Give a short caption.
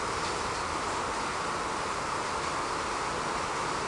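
Steady rushing din inside a pig house full of weaned piglets.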